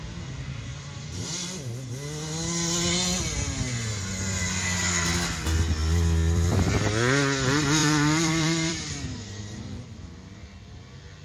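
Enduro motorcycle engine riding through a dirt-track turn. It grows louder as it approaches, with the pitch rising and falling as the rider works the throttle and gears. It is loudest about five and a half to eight and a half seconds in, then fades as the bike rides away.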